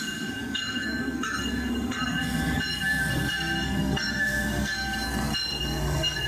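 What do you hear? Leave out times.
Amtrak passenger train rolling slowly past at close range, its coaches' wheels clicking over the rail joints.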